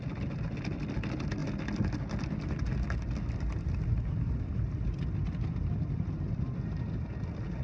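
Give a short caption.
Automatic tunnel car wash heard from inside the car's cabin: water jets spraying and spinning cloth brushes scrubbing over the windshield and body, a steady rushing wash noise.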